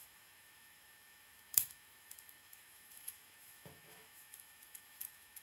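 K'nex plastic pieces clicking and knocking as the model is handled, with one sharp click about one and a half seconds in, a softer knock about three and a half seconds in and a few faint ticks.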